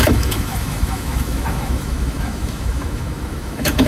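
A sharp click a fraction of a second in, then a faint low hum and a few softer clicks near the end, as the 2018 Silverado 3500's ignition is switched from run to off.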